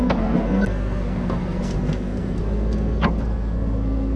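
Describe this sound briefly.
New Holland backhoe loader's engine running steadily under load while its hydraulics work the boom and bucket to dig out a tree trunk; the pitch shifts up and down as the hydraulics take the load, with a few sharp knocks from the bucket in the dirt.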